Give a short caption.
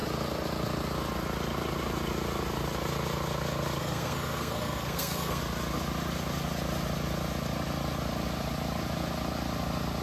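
Concrete pump truck's engine running steadily at a constant speed.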